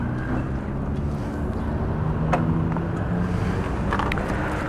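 Motor vehicle engine idling, a steady low hum, with a couple of faint clicks.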